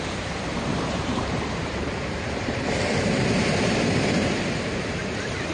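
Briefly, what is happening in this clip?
Sea surf washing against a rocky shore as a steady rush.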